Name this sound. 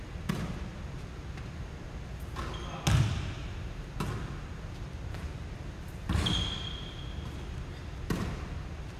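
basketball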